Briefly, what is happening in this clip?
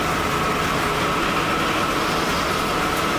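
Steady engine and road noise inside an intercity coach cabin cruising at highway speed.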